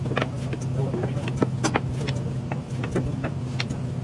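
Hard wooden end-grain blocks clacking and knocking against each other and the sled as they are shuffled and pushed into place by hand, in irregular sharp clicks. A steady low hum runs underneath.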